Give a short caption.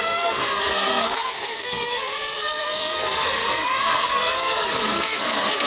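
Several radio-controlled model race cars' small engines racing together, each high-pitched whine rising and falling as the cars accelerate and brake through the corners.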